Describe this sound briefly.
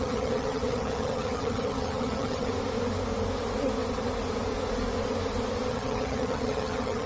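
Steady, dense hum of a mass of honeybees flying in front of their hive entrances, the sound of a busy, populous colony in full flight.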